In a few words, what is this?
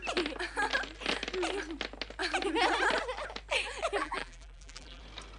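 children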